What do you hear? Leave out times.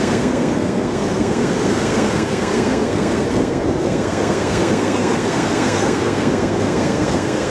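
Wind buffeting the microphone over a steady rush of water churned up along the side of a moving boat.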